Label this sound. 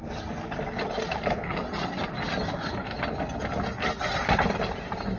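miniature train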